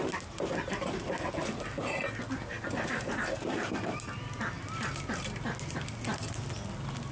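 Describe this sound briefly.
Wood fire crackling in a clay stove while firewood and dry stalks are poked and shifted with metal tongs: scattered clicks, knocks and clatter.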